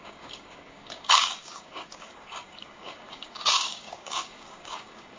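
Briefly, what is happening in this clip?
Close-miked eating: hand-mixing of rice and curry and wet chewing.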